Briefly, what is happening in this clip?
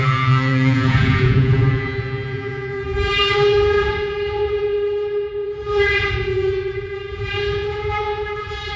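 A sustained chord of several held tones.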